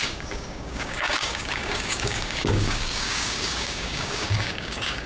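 Handling noises: a few short rustles and clicks, with a soft thump about two and a half seconds in.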